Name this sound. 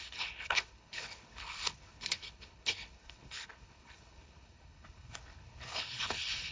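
book pages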